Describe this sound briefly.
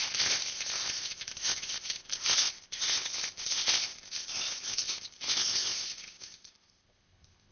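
Thin clear plastic bag crinkling loudly as a model kit's plastic parts sprue is pulled out of it, with many quick crackles.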